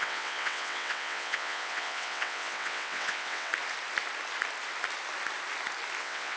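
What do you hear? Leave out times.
A large audience applauding steadily.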